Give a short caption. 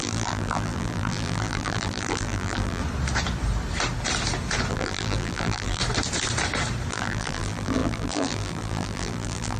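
Hands handling and unwrapping a new iPhone box: light taps, clicks and plastic crinkling.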